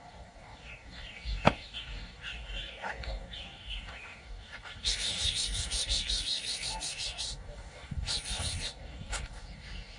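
Birds chirping in the background: scattered short chirps, then a long, fast, buzzy trill about halfway through and a shorter one soon after. A single sharp click a little under two seconds in.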